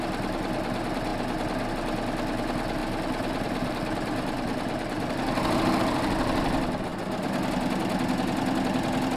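Serger running steadily as it stitches a rolled-hem seam through embroidered mesh, briefly louder about five and a half seconds in.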